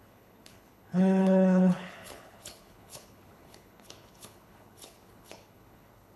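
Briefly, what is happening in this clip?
Playing cards being handled and laid down on a table: scattered light clicks and taps of card stock.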